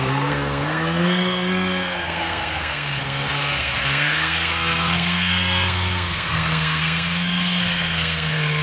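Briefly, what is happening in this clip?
PPT mini tank's 400cc two-stroke engine running hard as the machine is driven, its pitch rising and falling with the throttle.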